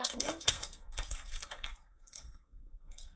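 Pokémon trading cards and clear plastic packaging being handled: a run of quick, small clicks and rustles as cards are flipped through by hand.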